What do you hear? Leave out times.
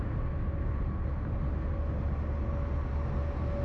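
Semi-trucks running at highway speed: steady tyre and wind rumble with a constant droning hum, and a lower engine note that swells and fades a couple of times.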